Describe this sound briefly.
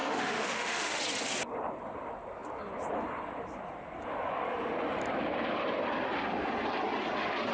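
Jet fighter's turbojet engine running loud during a display flypast, with a swishing sound that sweeps up and down in pitch as the aircraft passes and turns overhead.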